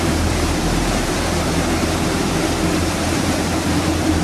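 A steady rushing noise with a low hum underneath.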